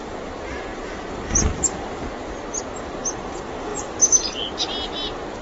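Chickadees giving short, high call notes several times, with a quick run of harsher repeated notes about four and a half seconds in. A brief low thump, the loudest sound, comes just under one and a half seconds in.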